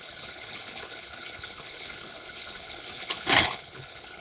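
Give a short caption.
Dishes being rinsed by hand: water pouring and splashing, with irregular clinks and knocks of dishes and cutlery scattered through.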